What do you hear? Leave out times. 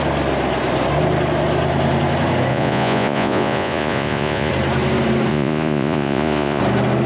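Rock-crawling buggy's engine working under load as it climbs a sandstone ledge.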